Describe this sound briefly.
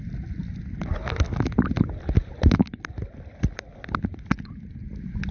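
Muffled underwater sound picked up by a submerged camera: a steady low rush of moving water and bubbles.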